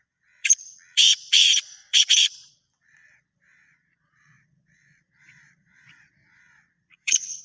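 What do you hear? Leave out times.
Black francolins calling.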